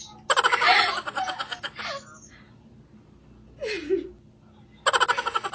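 A woman laughing hard in two bouts of rapid, pulsing giggles, the first about half a second in and the second about five seconds in, with a short sliding vocal sound between them.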